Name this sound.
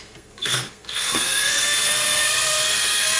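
drill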